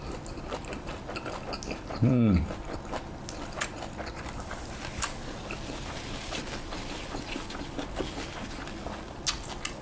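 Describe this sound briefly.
Close-up chewing of a large mouthful of lettuce-wrapped grilled pork belly, with scattered crisp crunches and wet mouth clicks.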